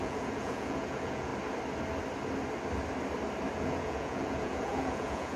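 Steady whooshing hum of an electric pedestal fan running, with no breaks or changes.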